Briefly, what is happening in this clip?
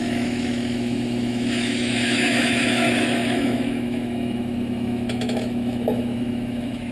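Wood lathe running with a steady hum while a gouge cuts the spinning workpiece.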